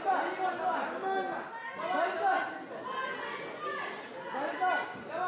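Several voices talking and calling out over one another across a large hall: onlookers' chatter during a wrestling bout, with no single clear speaker.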